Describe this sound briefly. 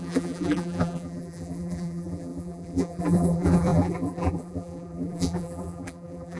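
Cabin ambience inside a Class 390 Pendolino electric train at the platform with its doors closed, waiting to depart. Scattered clicks and knocks run through it.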